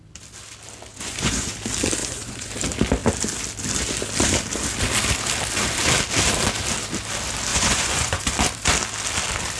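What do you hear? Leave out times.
Packaging being handled and crinkled: continuous crinkly rustling with many small clicks and crackles.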